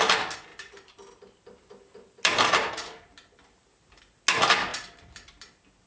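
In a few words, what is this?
electric hoist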